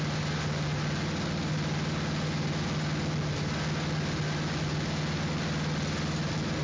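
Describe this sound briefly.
1979 Toro 826 snowblower's 8 hp Briggs & Stratton single-cylinder engine running steadily on a little choke.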